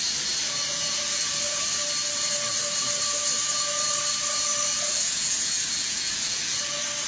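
CNC lathe turning a steel bar under flood coolant: steady hiss of coolant spray over the machine's running noise, with a steady whine that drops out near the start and again for about a second and a half in the second half.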